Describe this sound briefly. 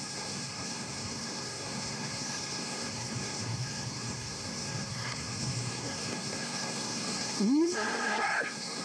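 Wood campfire burning in a fire pit, with a few sharp crackles and pops scattered over a steady high-pitched hiss of the surroundings.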